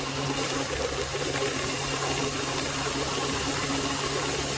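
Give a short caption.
Suzuki Bandit 600 inline-four engine running steadily while riding, mixed with wind rushing over the hand-held phone's microphone.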